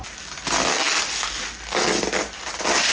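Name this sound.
bubble wrap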